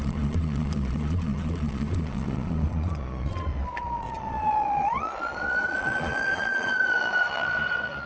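A low rumbling noise for the first few seconds, then a fire truck's siren: a slowly falling wail that jumps up in pitch about five seconds in, holds nearly steady, and cuts off near the end.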